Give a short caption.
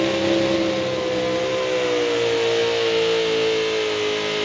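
Chevy small-block V8 of a 4x4 street truck running under full load while pulling a weighted sled, its note held high and steady with the pitch wavering.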